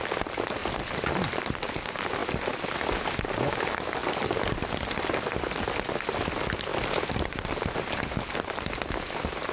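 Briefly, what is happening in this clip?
Heavy rain falling steadily: a continuous hiss thick with sharp, close drop hits.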